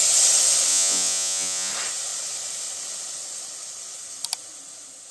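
Water sprinkled into a hot, empty non-stick kadhai (wok) hissing as it flashes to steam, the hiss fading steadily away. Two faint ticks near the end.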